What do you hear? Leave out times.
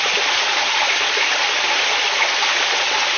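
Shallow rocky forest stream running over stones, a steady rush of water.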